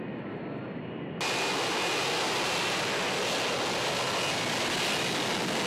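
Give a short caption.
An F-35B's F135 jet engine and shaft-driven lift fan running at hover power during a vertical landing: a steady jet noise with a high whine on top.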